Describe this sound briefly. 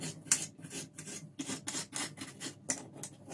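Kitchen knife slicing a red onion on a glass cutting board.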